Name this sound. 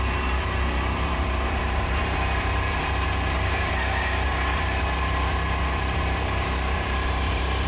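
motor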